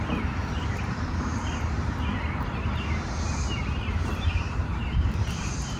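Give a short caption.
A chorus of periodical cicadas.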